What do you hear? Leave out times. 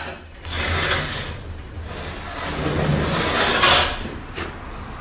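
Parts and hand tools being handled during a transmission teardown.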